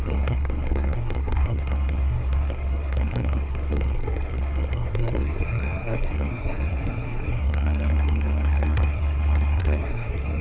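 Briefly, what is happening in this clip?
Rotax 912 ULS flat-four engine and propeller of an Aeroprakt A22LS Foxbat ultralight droning steadily in level flight, heard from inside the cockpit, with a thin high whine over the deep drone.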